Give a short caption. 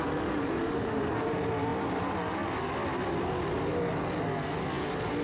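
Dirt modified race cars' V8 engines running hard around a dirt oval, their pitch rising and falling as the cars go through the turns and down the straights.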